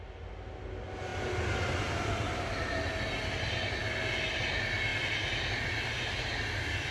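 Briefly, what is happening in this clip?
Double-decker InterCity electric train passing at speed: the rush of wheels on rails builds to a steady loud roar, with a faint whine that falls slightly in pitch.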